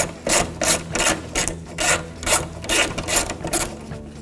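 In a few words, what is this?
ratchet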